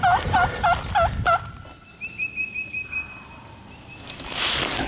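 Wild turkey gobbling close by: one loud, rapid string of about six notes lasting a second and a half. A faint run of short, high songbird notes follows.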